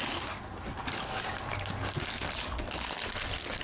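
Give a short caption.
Paper sandwich wrappers crinkling and rustling in scattered bursts as the sandwiches are handled, mixed with crunchy bites and chewing of toasted bread.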